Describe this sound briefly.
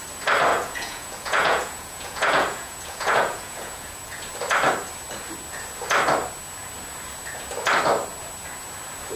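A 1967 VW Beetle's brake pedal is pumped over and over to bleed the brakes, with a short sound on each stroke.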